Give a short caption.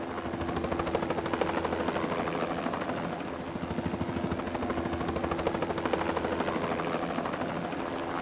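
Small DC hobby motor spinning the rotor of a homemade stick-frame model helicopter: a steady electric whir over a hum.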